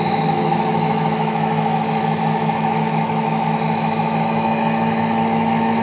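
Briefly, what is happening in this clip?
Front-loading washing machine spinning its empty drum at high speed.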